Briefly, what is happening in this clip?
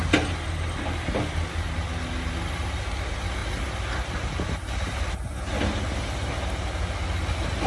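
Heavy diesel machinery running steadily with a low rumble.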